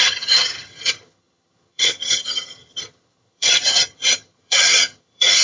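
Fresh corn kernels being scraped into a plastic blender jar with a utensil, in a series of short rasping strokes that come quicker in the second half.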